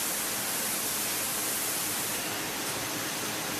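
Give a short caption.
Steady loud rushing noise of fans or air-handling machinery in an industrial shop.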